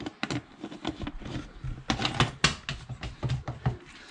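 Plastic shaker cup being handled, its lid and flip cap giving an irregular run of sharp clicks and knocks that dies away near the end.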